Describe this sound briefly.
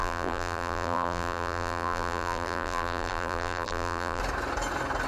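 Ursus C-360 tractor's four-cylinder diesel engine idling steadily, with a few short metallic clinks as steel hitch parts are handled.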